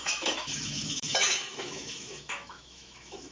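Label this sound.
dishwashing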